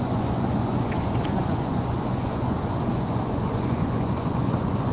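Steady high-pitched insect chorus with a thin, even whine that stops about halfway, over a low steady rumble.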